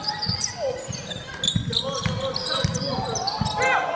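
Basketball being dribbled on a wooden gym floor, a bounce about every half second, in a large echoing sports hall. Sneakers squeak on the floor near the end, among players' calls.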